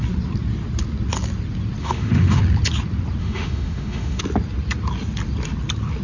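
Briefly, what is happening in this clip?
Fresh lettuce leaves being torn and folded by hand, with scattered small crisp crackles and clicks over a steady low rumble.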